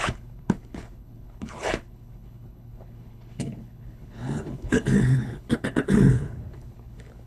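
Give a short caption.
Cardboard boxes of trading cards being handled and set down on a desk.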